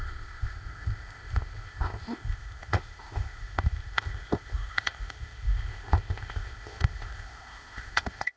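Outdoor ambience: a low, uneven rumble like wind on the microphone, with scattered clicks and knocks and faint distant voices, cutting off suddenly near the end.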